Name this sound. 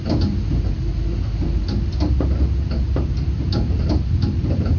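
ticking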